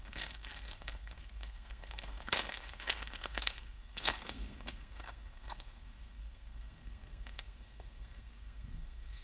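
Plastic trading-card sleeve crinkling as a card is handled and slid into it. Scattered soft crackles and clicks, the loudest a little under 2.5 s in.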